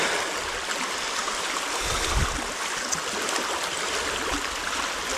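Salmon river water rushing steadily over its bed. A brief low rumble swells and fades about two seconds in.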